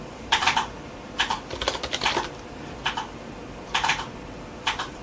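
Computer keyboard typing in short bursts of keystrokes with pauses between, as a login password is entered at the sign-in screen.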